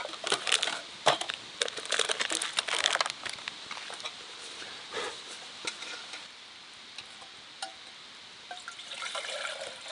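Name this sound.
mess tin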